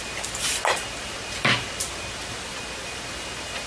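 Two short spritzes of a MAC Fix+ pump mist setting spray onto the back of a hand, about three quarters of a second apart, the first about a second in.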